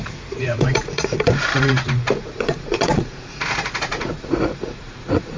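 Handling noise: a run of sharp clicks and knocks as things are moved about and set down on a desk, with a short rustle about three and a half seconds in.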